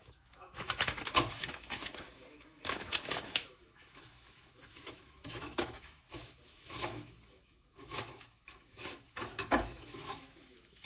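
A string of irregular taps, clicks and knocks of objects being handled, some with a short ring after them.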